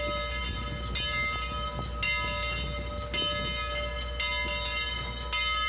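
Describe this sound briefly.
The bell of steam locomotive Southern Railway No. 4501 ringing in regular strokes while the engine rolls slowly past, with the low rumble of the moving train underneath.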